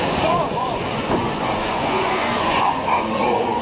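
Indistinct voices over a steady rushing background noise inside the dark indoor section of a log flume ride.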